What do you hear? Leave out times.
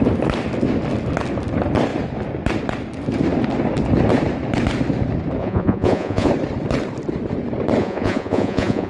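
New Year's Eve fireworks and firecrackers going off all around: a dense, irregular barrage of bangs and crackles, some much louder than others, without a break.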